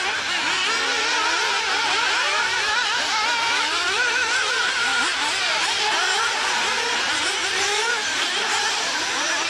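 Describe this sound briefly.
Several 1/8-scale nitro off-road RC buggies running on a dirt track. Their small high-revving engines overlap, rising and falling in pitch as they accelerate and brake through the corners.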